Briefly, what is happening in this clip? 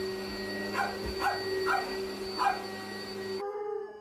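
An upright vacuum cleaner runs with a steady whine while a small dog barks at it in quick short yaps.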